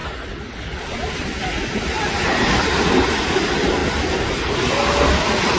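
Shallow sea surf washing in and breaking around people standing in the water, a steady rushing wash that grows louder after about a second.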